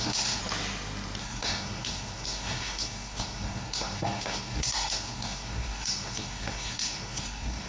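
Irregular light clicks and taps, about two a second, of a knife blade and a metal fluted pastry wheel knocking on a wooden table as rolled chebakia dough is cut into strips. The loudest knocks come about halfway through.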